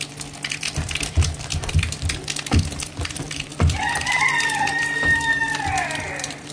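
A rooster crowing once: one long call about three seconds long, starting about halfway in and falling in pitch at its end. A few soft low thumps come before it.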